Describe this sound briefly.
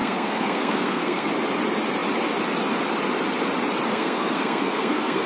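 Muddy floodwater rushing and churning along a concrete channel wall: a loud, steady rushing of a torrent in spate.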